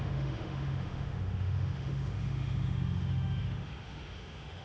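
A low, steady rumble that dies away about three and a half seconds in.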